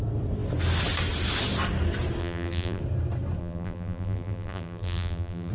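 Gateron Milky mechanical keyboard switch being pressed into a metal switch opener and its housing prised apart: brief scuffs and a few light plastic clicks, over a steady low hum.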